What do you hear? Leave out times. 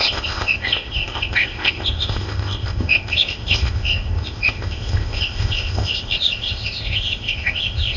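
A flock of young chickens peeping and chirping nonstop, many short high calls overlapping, over a low steady hum.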